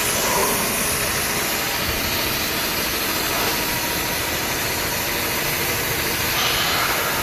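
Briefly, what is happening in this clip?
Compressed-air spray gun hissing steadily as it blasts a mist of diesel onto a backhoe loader to wash it. An engine is running steadily underneath.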